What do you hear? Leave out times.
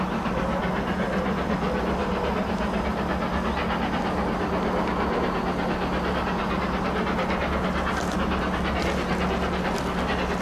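A steam locomotive working unseen in the distance, its exhaust heard as a steady rushing that grows slightly louder as it approaches.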